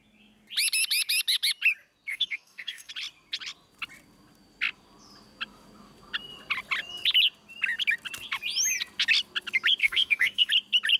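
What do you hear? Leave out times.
Red-whiskered bulbul singing.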